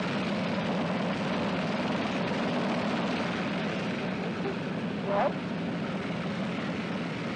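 A steady engine-like drone with a constant low hum running throughout, and one short rising sound about five seconds in.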